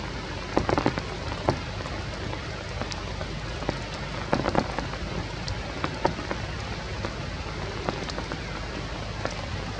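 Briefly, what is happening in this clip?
Steady rain falling on leaves, with scattered louder drop hits.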